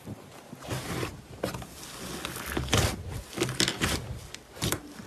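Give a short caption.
Slime being handled by hand: stretched and folded, it gives off many sharp sticky pops and crackles.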